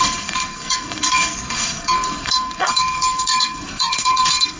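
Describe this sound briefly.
Small metal bells, such as those worn by goats or other livestock, ringing over and over in short irregular strokes, with many light clinks and knocks.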